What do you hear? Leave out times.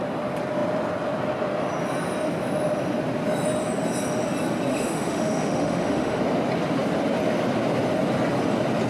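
Chicago 'L' elevated train running along the elevated tracks, steel wheels squealing on the rails in thin high tones over a steady running noise.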